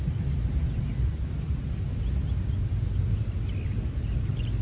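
Outdoor ambience: a steady low rumble with a few faint, short bird chirps scattered through it.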